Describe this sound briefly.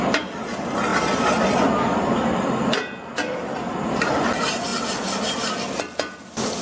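Hot oil sizzling in a steel frying pan as chopped vegetables fry, with a steel ladle stirring and scraping against the pan in scattered clicks and clinks.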